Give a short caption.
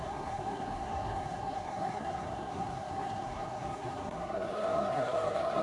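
Milling machine running with an end mill facing aluminum stock: a steady whine over cutting noise.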